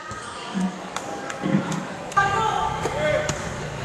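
A basketball bouncing on a hard court floor: a series of sharp, unevenly spaced bounces, with voices of players and onlookers on the court.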